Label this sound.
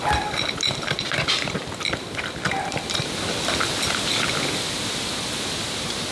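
kibble bowl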